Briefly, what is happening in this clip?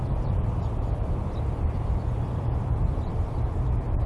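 Steady outdoor background noise: an even low rumble with no distinct events.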